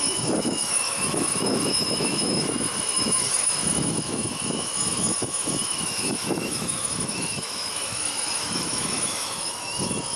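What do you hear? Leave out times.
Quadcopter's electric motors and propellers whining in flight, the pitch wavering up and down as the motor speed changes, with irregular low gusty rumbles over it.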